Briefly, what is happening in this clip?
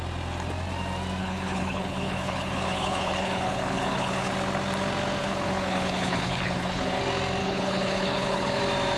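Komatsu PW110R wheeled excavator's diesel engine running steadily as the machine drives and turns, with a whine over the engine note that wavers a little in pitch.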